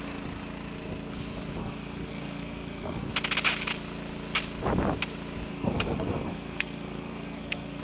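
Small engine of a truck-mounted brine sprayer's pump running steadily, warm and freshly restarted, with a few sharp clicks scattered through, a quick cluster of them about three and a half seconds in.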